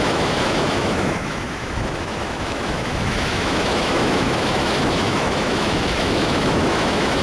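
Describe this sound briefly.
Loud rushing of airflow over the onboard camera's microphone on a 1/6 scale BAC IV model glider in flight. The rush is steady, easing briefly a few times as the glider banks and changes speed.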